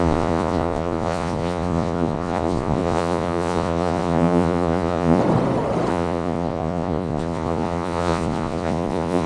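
Small waves washing steadily onto a sandy beach, mixed with the indistinct chatter of a crowded beach.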